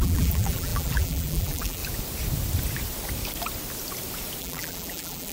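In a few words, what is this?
wind and water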